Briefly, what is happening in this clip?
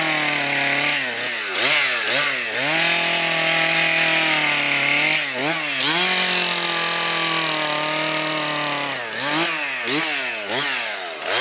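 Stihl two-stroke chainsaw running at high throttle as it carves into a wooden stump. The engine drops in pitch and climbs back again and again, often several times in quick succession, as the throttle is eased off and reopened between cuts.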